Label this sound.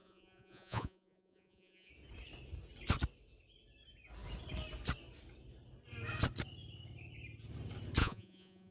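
spiderhunter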